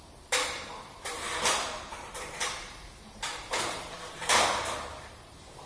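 Hydraulic ram pump's waste valve clacking shut in a series of about seven sharp knocks, unevenly spaced, each followed by a brief rush.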